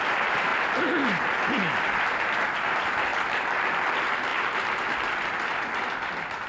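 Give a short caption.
Audience applauding steadily to greet a speaker who has just been introduced.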